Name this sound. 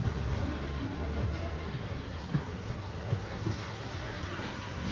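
tram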